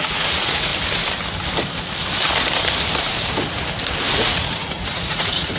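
A few slow paddle strokes, each a swishing splash of water, as a small boat is paddled across the pond, with scattered clicks and knocks; near the end, reed grass brushing against the boat.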